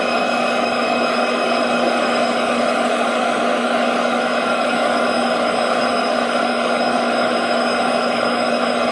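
A 1300-watt electric heat gun running steadily: a constant rush of blown air with a steady low hum and a thin high tone.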